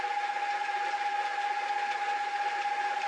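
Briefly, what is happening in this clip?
A 40-year-old metal lathe running steadily, a constant whine over an even mechanical running noise.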